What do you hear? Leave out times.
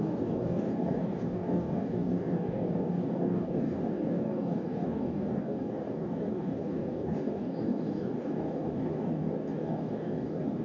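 City bus in motion, heard from inside: steady engine and road rumble with a low engine hum that shifts in pitch.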